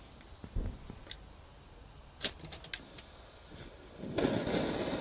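A few sharp clicks as the stove is handled, then about four seconds in an Optimus Polaris stove's burner lights on propane and burns with a steady hiss.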